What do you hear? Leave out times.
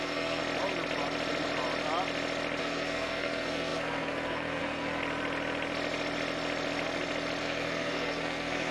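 John Deere 1025R compact tractor's three-cylinder diesel engine running steadily.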